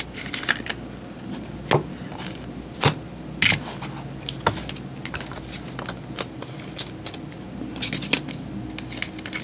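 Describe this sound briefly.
Trading cards and plastic card sleeves being handled: faint scattered clicks and soft rustles, with a few sharper taps now and then.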